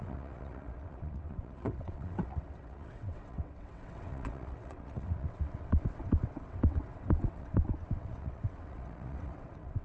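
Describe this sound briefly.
Torrential rain and strong gusting wind on a car, heard from inside the cabin.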